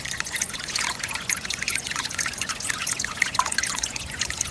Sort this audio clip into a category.
Soundscapes > Nature